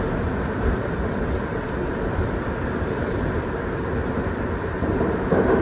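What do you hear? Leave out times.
Kawasaki R62 subway car running through a tunnel, heard from inside the car: a steady rumble and clatter of wheels on rail.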